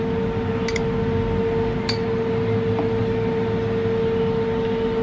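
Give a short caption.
A steady hum of a few held tones, with a handful of light clicks scattered through it.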